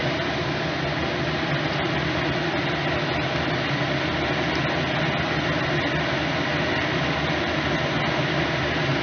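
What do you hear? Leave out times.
Electric fan running steadily: an even whoosh with a low hum under it.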